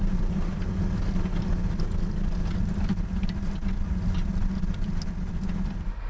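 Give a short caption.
Case IH tractor's diesel engine running steadily under load while the rotary hoe's spoked wheels churn and rattle through the soil.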